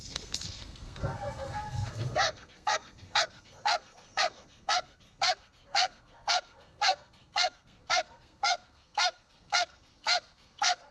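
A dog doing a hold and bark on a protection helper: a steady run of single loud barks, about two a second, starting about two seconds in. Before the barking there is low rumbling noise and a few clicks on the microphone.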